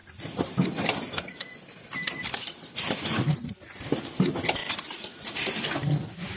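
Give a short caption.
Automated cup-mask back-end machine running: irregular mechanical clicks and knocks over a steady high hiss.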